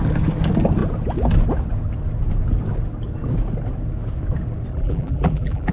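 Uneven low rumble of wind on the microphone aboard a fishing boat, with scattered short knocks and clicks.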